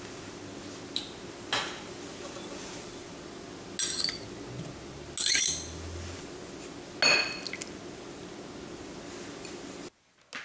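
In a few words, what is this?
electric mixer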